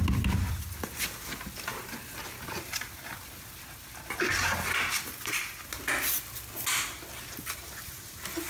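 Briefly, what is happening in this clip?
Labrador puppies scratching and bumping against the sides of a cardboard box as they try to climb out.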